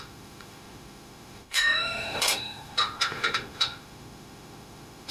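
Metallic clinks from a copper model locomotive boiler shell being handled with hand tools: one sharp clink that rings briefly a little under two seconds in, followed by a quick run of lighter ringing clinks.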